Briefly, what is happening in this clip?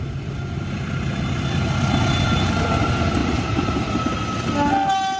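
Diesel locomotive horn of a CC 204 sounding two long chord blasts of several tones.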